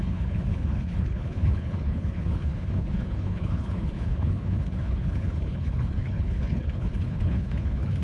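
Mount Washington Cog Railway locomotive running steadily, a continuous low rumble without breaks.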